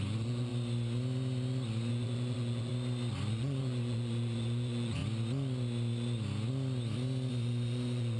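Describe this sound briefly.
Parrot AR.Drone quadcopter's four electric motors and propellers running close up in flight: a steady pitched hum. Its pitch dips briefly and recovers again and again as the drone corrects its flight.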